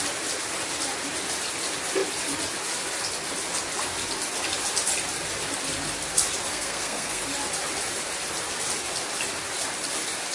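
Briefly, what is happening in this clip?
Steady rain: a dense, even hiss of falling drops with fine ticks through it, and a few louder single thuds.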